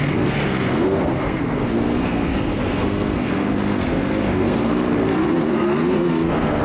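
Yamaha motocross bike's engine heard close from onboard, revving up and down repeatedly as the rider works the throttle and gears around the track, with rushing noise over it.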